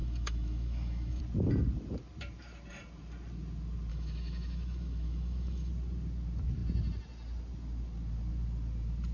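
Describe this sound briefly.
Farm animals calling a few times over a steady low rumble.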